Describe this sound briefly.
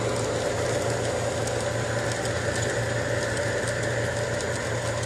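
G-scale model freight train rolling past on garden railway track: wheels rolling and clicking over the rail joints as the cars go by, over a steady low hum.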